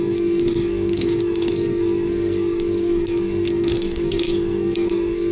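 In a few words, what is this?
camera lens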